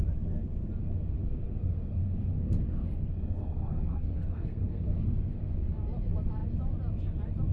Fuli Township, Hualien County - Taroko Express
Interior of the train, from Chishang Station to Fuli Station, Binaural recordings, Zoom H4n+ Soundman OKM II